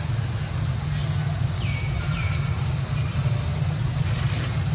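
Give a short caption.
Steady high-pitched insect drone of crickets or cicadas, over a low rumble, with a few short falling chirps.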